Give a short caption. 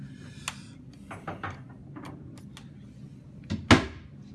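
Clinks, clicks and knocks of lab apparatus being handled: an electrode being fitted into a cell on a metal clamp stand and alligator-clip leads being moved, over a steady low hum.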